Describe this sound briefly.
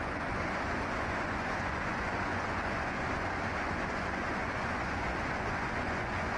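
Shallow mountain stream rushing over rocks, a steady unbroken rush of white water.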